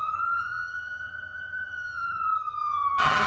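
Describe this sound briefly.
Emergency vehicle siren wailing in one slow cycle.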